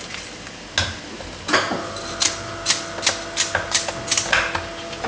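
A small kitchen knife cuts through a shallot held in the hand, giving a run of crisp clicks, roughly three a second, from about two seconds in. A single sharp click comes about a second in.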